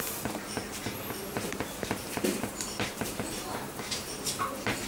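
A green pastel crayon scribbling on drawing paper in quick short strokes, making irregular scratchy rubs and ticks.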